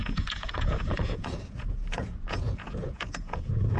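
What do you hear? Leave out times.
A hand screwdriver turning a screw into a plastic steering-column trim cover, with irregular small clicks and rattles.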